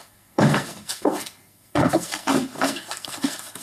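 Folded cardboard packing pieces being handled and set down on a wooden table: a knock right at the start, a sharp scrape about half a second in, a click near a second and a quarter, then a busier run of knocks and rustles over the last two seconds.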